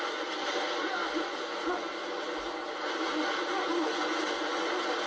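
Heavy water splashing and churning in a film soundtrack, with people yelling over it.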